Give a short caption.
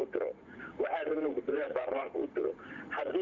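Speech only: a man talking in Somali, with short pauses between phrases.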